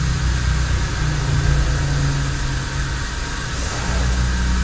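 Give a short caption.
Cast-iron tea kettle simmering on a sunken charcoal hearth: a steady hiss over a low rumble that swells and fades, the 'wind in the pines' sound of water kept near the boil for tea.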